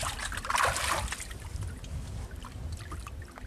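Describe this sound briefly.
Water splashing and dripping as a bamboo fish trap is lifted out of a river.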